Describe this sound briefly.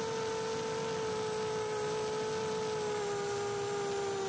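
A drone's electric motors and propellers whining steadily in flight, heard loud and close from its onboard camera.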